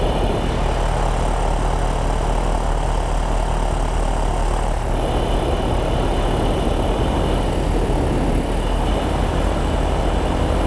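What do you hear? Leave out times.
Airflow rushing over an action camera's microphone in paraglider flight.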